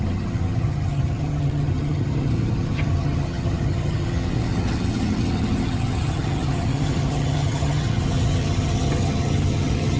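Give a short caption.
The Isuzu six-cylinder turbo diesel of a Case CX210 tracked excavator running steadily while the boom, arm and bucket are worked.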